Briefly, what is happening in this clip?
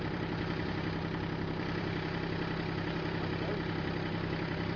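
Kubota three-cylinder diesel engine of a tractor idling steadily.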